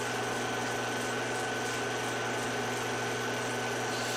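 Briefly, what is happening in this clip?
Film projector running.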